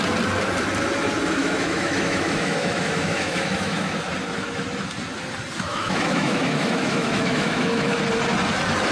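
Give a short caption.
Motorised LEGO Power Functions trains running on plastic track: a steady electric motor whine with wheels rolling.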